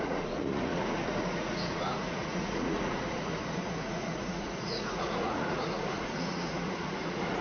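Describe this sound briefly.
Kintetsu electric train accelerating away from a station.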